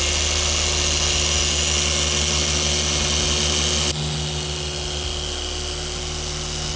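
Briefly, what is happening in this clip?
Dual action polisher with a foam pad running steadily against car paint under hand pressure, compounding out haze.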